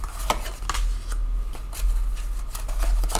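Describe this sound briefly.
A tarot deck being shuffled and handled: a run of irregular light card snaps and rustles.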